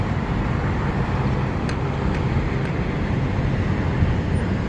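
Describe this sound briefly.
Steady low rumble of distant city road traffic, with no distinct vehicle standing out.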